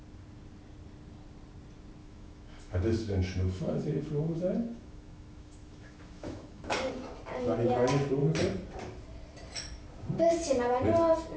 untersuchung beim hals-nasen-ohren-arzt /
examination at the ear, nose and throat doctor (otorhinolaryngologist)